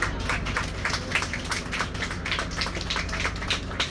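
Coast Guard MH-60 Jayhawk helicopter flying close by: a low steady drone with a rapid, slightly uneven run of sharp rotor pulses, about six a second.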